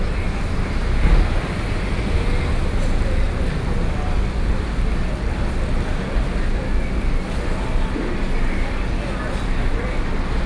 small Town, Next to the Market
Chihshang Township, Taitung County, Taiwan, 7 September 2014, 13:12